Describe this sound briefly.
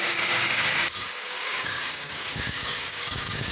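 Electric angle grinder running against stainless steel railing parts in two long runs, a steady high whine over a coarse hiss.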